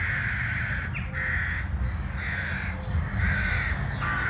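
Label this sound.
crow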